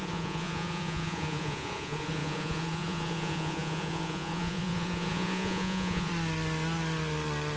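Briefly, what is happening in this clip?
Chainsaw running at high revs while cutting through a thick tree limb, its engine note sagging and recovering as the chain bites into the wood.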